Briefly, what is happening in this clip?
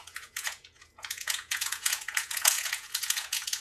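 Sealed plastic pouch of an HP 667 ink cartridge being torn open and crinkled by gloved hands.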